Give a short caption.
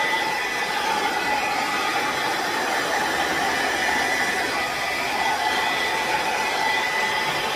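Hand-held hair dryer running on its low setting: a steady rush of blown air with a thin high whine from the motor.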